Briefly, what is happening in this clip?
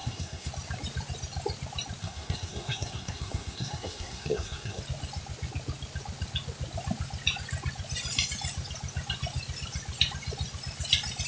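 Tubewell water gushing from the outlet pipe and splashing onto a woven cot and the person sitting on it, over the steady rapid low beat of the engine driving the pump.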